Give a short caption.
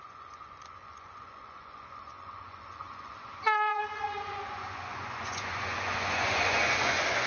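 Trains running by on a main line: the first builds to a loud, steady rolling rumble with a high whine and stops abruptly.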